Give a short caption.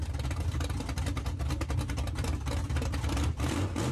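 Lifted 1970s Ford pickup's engine running just after being started, its exhaust loud and steady.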